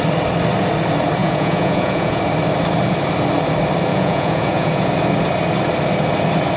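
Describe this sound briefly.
CNC milling machine spindle running with a small end mill cutting thin aluminium plate: a steady whine with several tones over the rasp of the cut.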